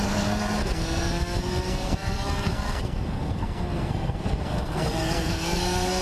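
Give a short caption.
Rotax Max DD2 kart's 125cc two-stroke engine at racing speed, heard from the kart itself.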